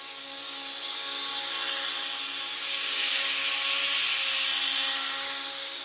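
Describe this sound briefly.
Small gas engine of lawn equipment running steadily.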